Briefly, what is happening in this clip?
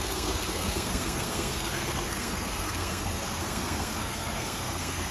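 Shallow brook babbling over stones, a steady rush of running water.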